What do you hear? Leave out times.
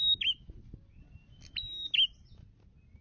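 Prenjak calling repeatedly.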